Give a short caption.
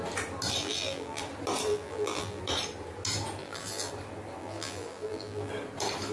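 Metal fork clinking and scraping against a ceramic plate while cutting chicken and gathering spaghetti, in a string of irregular sharp taps.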